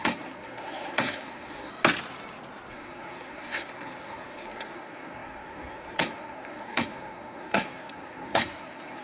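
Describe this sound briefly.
A short hand blade chopping into the base of a thin tree trunk.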